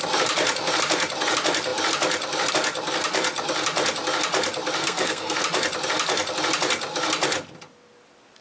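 Hand-cranked Chinese shoe patcher (cobbler's sewing machine) stitching a piece of oil-tanned leather: a rapid, evenly repeating mechanical clatter of needle and walking foot with each turn of the wheel. It stops abruptly near the end.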